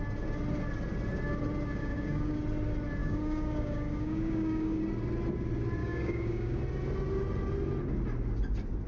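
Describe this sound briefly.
Loaded grain truck's 454 big-block V8 heard from inside the cab, pulling steadily as the truck gathers speed. Its pitch climbs slowly for most of the stretch.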